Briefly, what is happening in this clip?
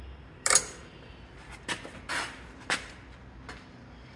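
Sharp metallic clicks and snaps of locking pliers being set and clamped onto a hose to pinch it shut. There are several small clicks.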